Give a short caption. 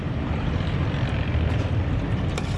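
Metal ladle stirring thick masala in a large aluminium pot as it is fried down.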